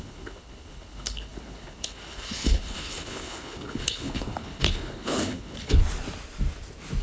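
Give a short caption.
Hands mixing oily chopped hog plum pieces in a bowl: soft, irregular squishing with small clicks and taps of the fruit pieces against the bowl.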